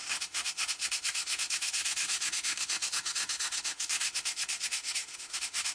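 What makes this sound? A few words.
hand rubbing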